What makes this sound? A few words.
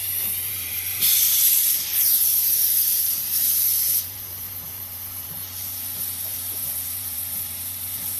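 steam locomotive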